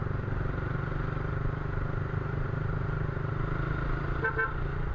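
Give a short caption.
Suzuki Raider 150 carb motorcycle's single-cylinder engine running steadily while riding in traffic.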